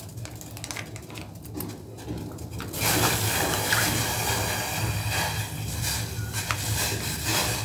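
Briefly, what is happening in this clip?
Spiced tea decoction bubbling at the boil in a steel saucepan, with a few light clicks.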